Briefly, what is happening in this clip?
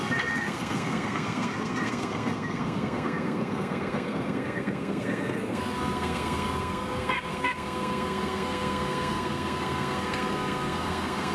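Heavy diesel earthmoving machinery working: a large excavator digging and a Komatsu crawler dozer pushing soil.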